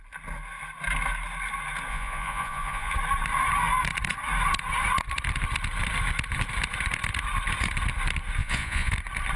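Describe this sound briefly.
Homemade radio-controlled tracked vehicle on the move, its drive motors and tracks running with steady mechanical noise, heard close up from the vehicle's own hull.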